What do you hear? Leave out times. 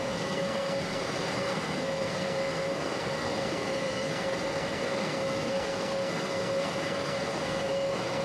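Airbus A400M's TP400-D6 turboprop engines running at idle with the aircraft standing still: a steady, even drone with a clear whining tone that does not change.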